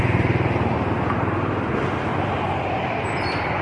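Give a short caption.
Steady road traffic noise from passing vehicles.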